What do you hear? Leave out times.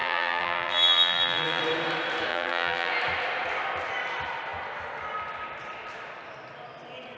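Sports hall sounds of a wheelchair basketball game.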